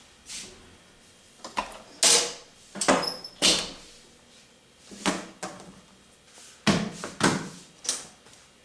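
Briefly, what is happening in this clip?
Household handling sounds.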